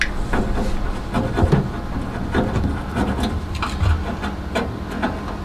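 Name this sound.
metal panel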